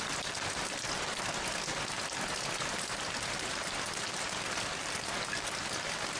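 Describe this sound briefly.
Steady rain falling: an even hiss with many sharp ticks of separate drops scattered through it.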